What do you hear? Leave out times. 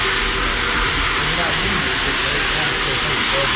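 Rotary floor machine scrubbing shampoo into a wool rug: a steady motor drone under a dense brushing hiss. Later, a high-pressure water jet spraying onto the rug, another steady hiss.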